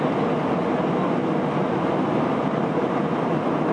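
Steady cabin noise of an Airbus A319 in flight: the jet engines and the airflow past the fuselage as an even rush, with a faint steady tone in it.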